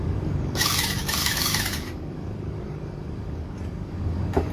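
Small 3.6 V cordless screwdriver run briefly, a whirring burst of about a second and a half that dips once partway through. A single light knock follows a few seconds later.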